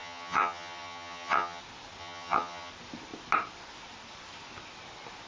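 Kitchen knife slicing soft boiled carrots on a wooden board: four sharp knocks of the blade striking the wood, about one a second.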